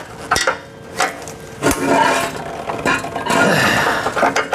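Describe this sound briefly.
Irregular clicks, clinks and knocks of a hand tool and plastic and metal parts as a stubborn clip is worked loose from a car's front end, with three sharper knocks standing out.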